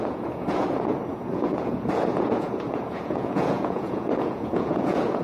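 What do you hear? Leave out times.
Many fireworks and firecrackers going off at once all around, a continuous crackle and pop with frequent sharper bangs that sound like gunshots.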